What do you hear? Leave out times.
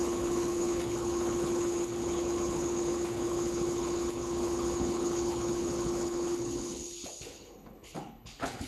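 Computerized multi-head leather pattern sewing machine running and stitching leather: a steady mechanical whir with a held hum and a high whine.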